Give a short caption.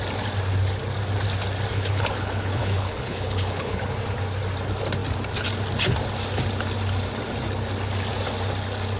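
Boat's outboard motor running steadily in gear with a low hum, under the wash of water along the hull.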